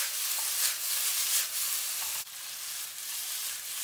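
Diced chicken breast and chopped onion sizzling in hot oil in a frying pan, sautéed over high heat as the chicken begins to caramelise. The sizzle drops suddenly to a quieter level about two and a half seconds in.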